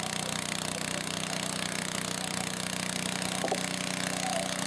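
Garden tractor's engine running hard and steady under full load as it drags a weight-transfer pulling sled. A short, sharp sound cuts in about three and a half seconds in.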